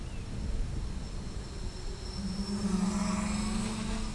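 Steady hiss and rumble, with the electric motor and propeller of an FPV model aircraft coming in about halfway through as a steady-pitched hum for about two seconds before fading.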